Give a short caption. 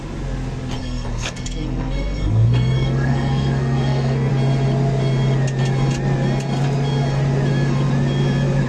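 Diesel engine of a JCB backhoe loader heard from inside the cab, running loud and revving up several times as the loader works.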